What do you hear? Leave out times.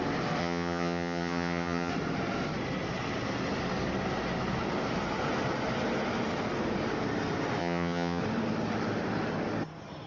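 Two military helicopters flying low overhead, a loud steady rotor and turbine noise.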